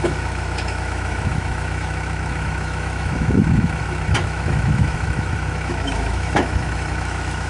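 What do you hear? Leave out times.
Cat compact track loader's diesel engine running steadily at idle, with several brief louder surges as the hydraulics work the six-way dozer blade.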